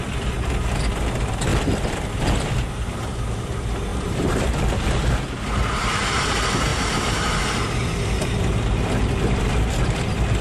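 Steady low rumble of a vehicle's engine and road noise on the move, with a few short knocks about one and a half to four and a half seconds in.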